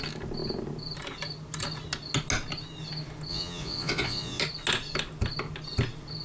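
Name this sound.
ratcheting wrench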